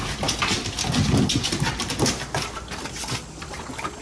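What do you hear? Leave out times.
Several pit bulls scrabbling and jostling, with their claws clicking and knocking on the floor and deck as they crowd out through a door.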